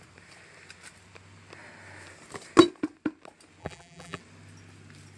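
A steel lawn tractor wheel being slid off a transaxle axle and set down on concrete: one sharp knock a little under halfway through, then a few lighter knocks.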